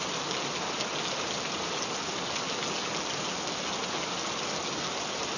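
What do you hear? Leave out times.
Steady rain falling: a constant hiss with scattered fine ticks of individual drops.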